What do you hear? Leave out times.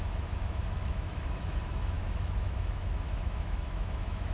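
Steady low rumble of an idling engine, with faint steady humming tones over it and a few light clicks.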